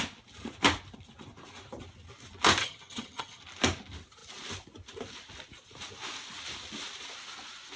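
Cardboard shipping box being torn open by hand: a few sharp rips and knocks of packing tape and flaps, then about halfway a longer crinkling rustle of plastic bubble wrap being pulled out of the box.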